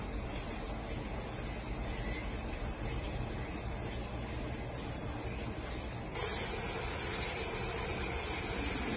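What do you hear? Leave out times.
A chorus of insects singing outside, a steady high-pitched shrill trill with no break.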